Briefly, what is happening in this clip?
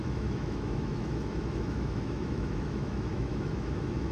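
Steady cabin noise inside an Airbus A220-100 in flight: a constant low rumble of its Pratt & Whitney PW1500G geared turbofan engines and airflow, with a faint steady whine above it.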